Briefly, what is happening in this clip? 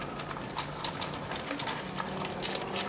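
Rustling and crinkling of a rolled diamond-painting canvas and its clear plastic film as it is handled and rolled up, with many small clicks and taps.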